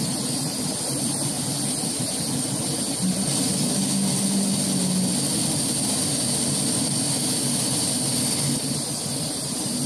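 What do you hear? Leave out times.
Lampworking gas torch running with a steady hiss of the flame while a glass rod is heated in it, the level shifting a few times.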